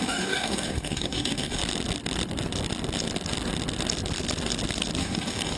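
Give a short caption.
Mountain bike riding fast down a rocky gravel singletrack: steady rush of wind on the bike-mounted camera's microphone with tyre and frame rattle.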